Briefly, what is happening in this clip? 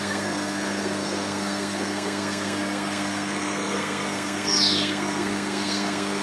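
Steady hum and hiss of aquarium pumps and filters running.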